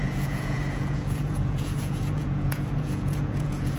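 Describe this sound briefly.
A steady low hum runs throughout, with a few faint rustles of ribbon and thread being handled.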